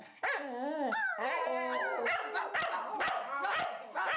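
Cocker spaniel howling, its pitch wavering up and down, then breaking into a quick run of short yips and barks in the second half.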